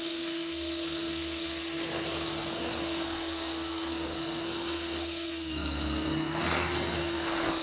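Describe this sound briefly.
Align T-Rex 600E Pro electric RC helicopter in flight, heard from a camera mounted on the helicopter: a steady whine from the brushless motor and drive gears over the whoosh of the spinning rotor blades.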